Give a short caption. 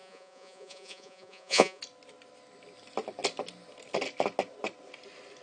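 Plastic parts of a 22-inch Transformers Dark of the Moon Ultimate Optimus Prime toy clicking and knocking irregularly as they are handled and moved, some clicks coming in quick clusters.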